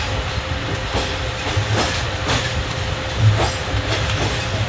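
Pakistan Railways passenger train running, its wheels giving sharp clacks over rail joints about every half second to second, over a steady low rumble and a faint steady hum.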